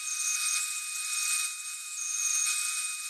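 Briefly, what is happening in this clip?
Wooden blocks handled and knocked together, giving a few sharp clicks and knocks.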